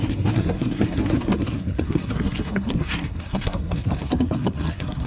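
Wind buffeting the microphone with a heavy low rumble, over a steady run of short scrapes and knocks from boots and a plastic bucket on the ice.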